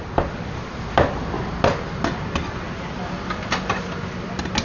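Sharp knocks and clacks of kitchen work at a street food stall, about five loud ones in the first two and a half seconds, then lighter ticks near the end, over a low steady hum.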